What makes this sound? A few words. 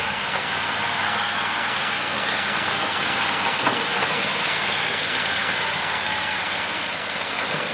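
utility vehicle engine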